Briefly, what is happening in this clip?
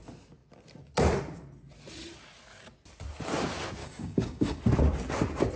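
Carpet stair-runner installation.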